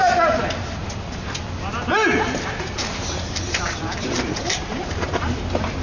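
Baseball players' voices on the field: talk right at the start, then one loud drawn-out shouted call about two seconds in. A few faint clicks follow.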